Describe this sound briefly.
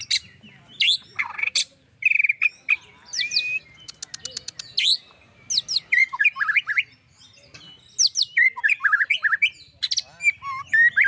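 White-rumped shama (murai batu) singing hard in its cage: a fast string of loud, varied phrases, with clear whistles, gliding notes, sharp clicks and rapid trills one after another.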